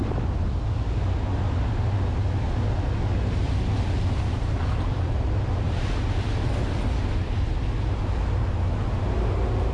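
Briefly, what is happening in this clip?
A car driving slowly along a narrow lane: a steady low rumble of wind buffeting a suction-mounted microphone, mixed with tyre and engine noise.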